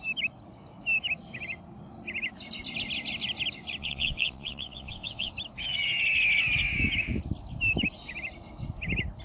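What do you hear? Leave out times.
Many small birds chirping and chattering at once, in fast runs of short high notes that go on almost without a break, over a steady low rumble.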